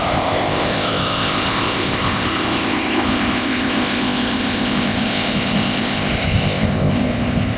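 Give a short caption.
Airbus A330-900neo's Rolls-Royce Trent 7000 turbofans at takeoff thrust as the airliner climbs out. The sound is loud, with tones sliding down in pitch as it passes.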